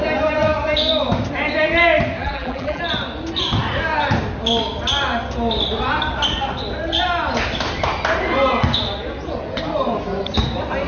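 A basketball bouncing and knocking on a hard court during play, under steady talking and calls from spectators in a large hall.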